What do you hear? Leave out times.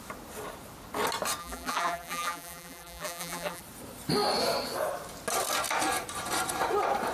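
Intermittent clinks, rattles and rubbing of aluminium mast tubes and rigging wire being handled.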